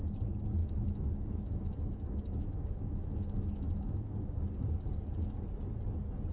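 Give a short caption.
Car driving along a road.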